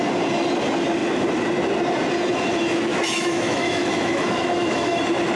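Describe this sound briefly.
Double-stack intermodal freight cars rolling past at steady speed: a continuous loud rumble of steel wheels on rail with a steady hum running through it, and a few sharp clanks along the way.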